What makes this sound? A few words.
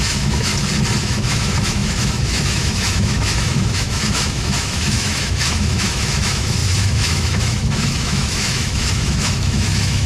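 plastic bag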